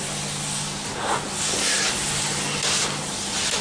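Soft swishing of palms gliding over oiled skin in light massage strokes, with a couple of faint clicks near the end.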